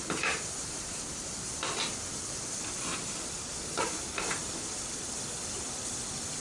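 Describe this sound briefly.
A spoon scraping and tapping mascarpone out of a plastic tub into a Thermomix's stainless-steel mixing bowl: scattered light clicks and knocks over a faint steady hiss.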